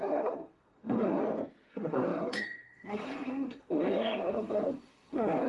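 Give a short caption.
Glass beer bottles and a can being handled and shifted about on a bar counter.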